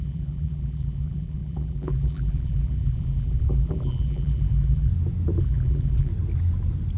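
Kayak paddle strokes, the blade dipping and splashing in the water a few times, over a steady low rumble; a short high whistle repeats a few times.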